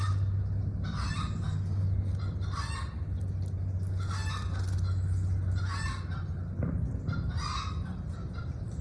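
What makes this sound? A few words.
bird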